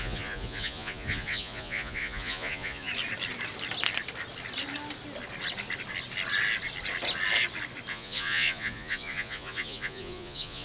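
A flock of mallards calling on the water: many short, overlapping quacks and calls.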